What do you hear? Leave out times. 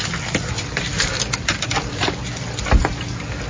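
Low steady engine hum on a fishing boat, under the scattered knocks and rustling of a wet catch being handled.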